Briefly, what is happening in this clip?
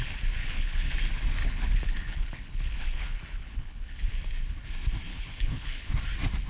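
Skis hissing and sliding through powder snow on a fast descent, over a steady low rumble of wind buffeting the camera microphone, with a few brief knocks.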